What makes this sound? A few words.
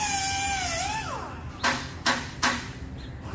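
power tool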